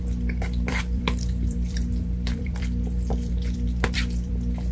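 Eating sounds: chewing and mouth smacks, with a fork clicking against a foam takeout tray, as scattered short clicks. Under them runs a steady low hum with faint steady tones, one of which pulses evenly.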